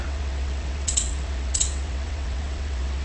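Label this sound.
computer mouse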